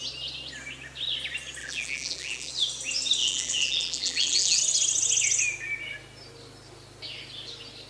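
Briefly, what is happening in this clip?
Birdsong ambience: several birds chirping and trilling.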